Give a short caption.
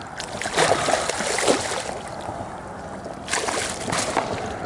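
A hooked fish splashing and thrashing at the water's surface.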